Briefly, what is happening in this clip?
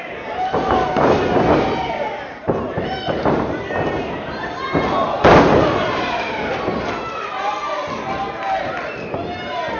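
Heavy thuds of wrestlers hitting each other and the wrestling ring's boards and mat.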